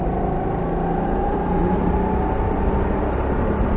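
Go-kart engine running under throttle during a race, heard from on board. A steady engine note rises slightly over a constant dense rush of noise.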